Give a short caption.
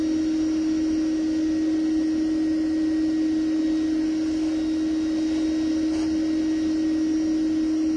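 Bee vacuum running with a steady, unchanging hum, its hose held to the comb to draw up live bees.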